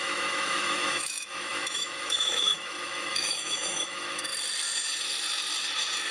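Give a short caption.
Bench grinder's abrasive wheel grinding a steel knife blade: a steady harsh grinding hiss over a constant whine.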